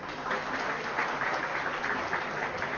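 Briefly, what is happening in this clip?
Audience applauding.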